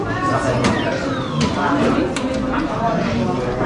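Babble of many voices talking at once in a large hall, with a few sharp clicks and knocks among it.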